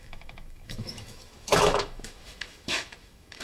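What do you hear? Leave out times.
Wire strippers clicking and scraping as insulation is stripped from an electrical wire and the wire is handled.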